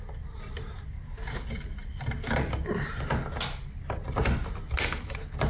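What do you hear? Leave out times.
Scattered clicks and knocks of a hand screwdriver driving self-tapping screws into a new plastic worm gear housing on a garage door opener, with the housing being handled, over a steady low hum.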